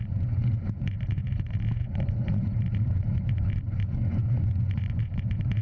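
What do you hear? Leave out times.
A motor vehicle running steadily, heard as an even low drone with light rattling ticks over it.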